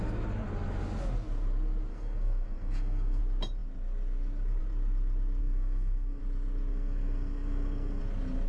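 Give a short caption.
CAT loader's diesel engine running, heard from inside its cab as the machine drives.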